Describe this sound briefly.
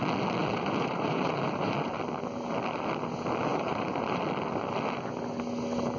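Motorboat under way at speed: a steady rush of wind on the microphone and water spray.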